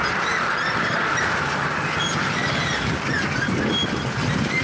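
Steady running noise of a motorbike ride, with the engine and the rush of wind and road sound.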